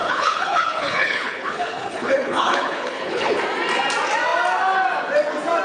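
Several people talking and calling out at once in a large hall, the voices overlapping into indistinct chatter, with a few sharp knocks about halfway through.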